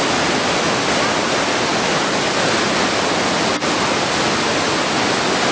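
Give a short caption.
Waterfall and its white-water cascade rushing loudly and steadily, a dense, unbroken hiss of falling water.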